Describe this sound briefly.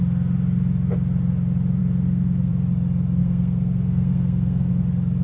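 BMW E46 M3's S54 inline-six idling through a BimmerWorld race exhaust with resonator, heard inside the stripped cabin as a steady low drone.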